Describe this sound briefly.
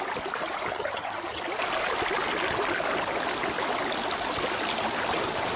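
A stream running over rocks: a steady rush of water, with a few faint, short, high chirps.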